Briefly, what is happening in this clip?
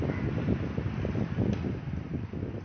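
Wind buffeting the microphone.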